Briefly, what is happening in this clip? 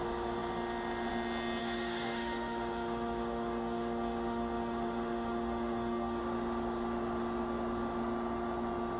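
Powermatic spindle shaper and shop dust collector switched on and running loud and steady.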